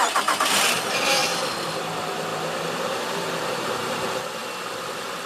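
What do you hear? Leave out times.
Car engine started.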